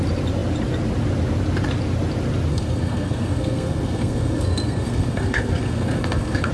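Several cats crunching dry kibble: scattered small, crisp crunches, most of them in the second half, over a steady low hum.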